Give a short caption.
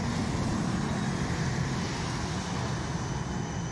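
Amsterdam tram running on street track: a steady rumble.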